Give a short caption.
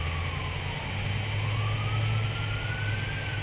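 A crane truck's engine runs steadily.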